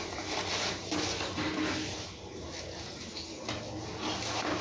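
Sneakers being pulled on and laced up by hand: soft rustling of shoe, laces and clothing, with two sharp knocks, about a second in and again near the end.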